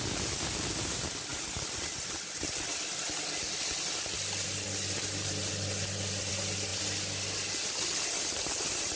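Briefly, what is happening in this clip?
Maize crushing machine running steadily, grinding maize into meal for chicken feed.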